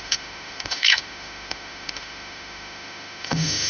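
Small clicks and taps of wires and hand tools being handled on a workbench, with one sharper click about a second in. About three and a half seconds in, a handheld electric heat gun switches on: a steady rush of hot air over the low hum of its motor, used for shrinking heat-shrink tubing over wire joints.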